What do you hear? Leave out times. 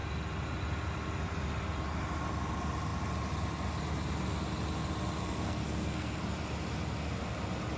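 Tractor engine running steadily, a low drone with a faint humming tone that comes and goes.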